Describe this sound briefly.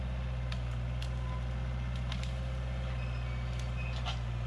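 Large engine idling steadily with an even low hum, and a few short sharp clicks and cracks over it.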